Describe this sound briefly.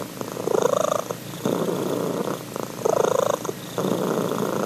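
A sleeping calico cat purring steadily.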